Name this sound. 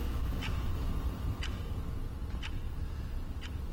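clock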